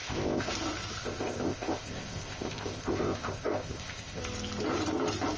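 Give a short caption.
Onions and fresh mint leaves sizzling in hot oil and ghee in a stainless steel pot while being stirred with a wooden spatula.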